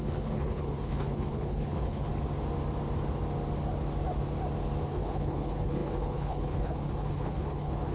In the bank, Dogs barking, The distant sound of fishing vessels, Birds singing
Zoom H2n MS +XY
Husi Township, 澎13鄉道, 21 October 2014